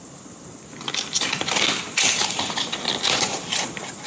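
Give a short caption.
Soft handling noises from small foil-finished cardboard cartons of Dior Addict Lip Glow Oil being picked up and opened: taps, clicks and crinkling.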